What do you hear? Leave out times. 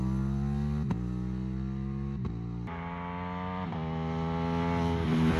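Ducati Streetfighter V2's 955 cc Superquadro L-twin pulling hard away from a standstill.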